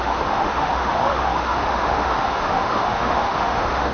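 Heavy rain pouring onto a flooded street, a dense steady hiss of drops splashing on standing water.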